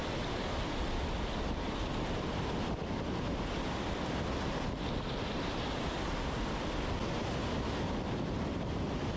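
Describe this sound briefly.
Whitewater of a river rapid rushing steadily and loudly around a kayak, with wind buffeting the microphone.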